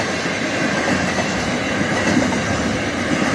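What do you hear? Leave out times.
Container freight train's wagons rolling past: a steady rumble and rattle of steel wheels on the rails, with a faint, steady high ring from the wheels.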